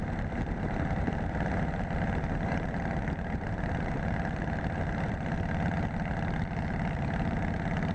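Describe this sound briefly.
Harley-Davidson V-twin engine running steadily as the motorcycle cruises, heard from a camera mounted on the bike.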